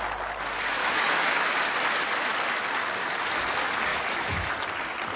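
Audience applauding: a dense, steady clapping that eases off slightly toward the end, with a single dull thump about four and a half seconds in.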